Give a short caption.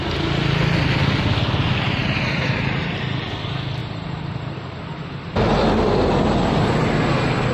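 Engine noise of a passing vehicle that swells and fades.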